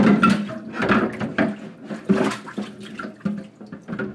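Water splashing in a kitchen sink while dishes are washed by hand, in uneven bursts of splashing and rubbing that die down near the end.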